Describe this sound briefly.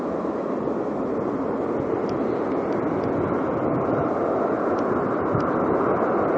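Boeing 737-800's CFM56 jet engines, a steady rushing jet noise growing slowly louder as the airliner comes in to land.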